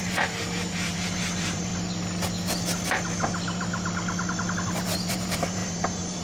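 Knife slicing a crisp apple into thin slices on a wooden cutting board: a few sharp taps of the blade on the board, the loudest about three seconds in, and a short crackle of the blade going through the flesh, over a steady low hum.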